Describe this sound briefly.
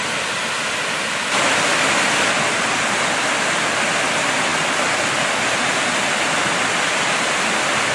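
Waterfall cascading down a rocky slope.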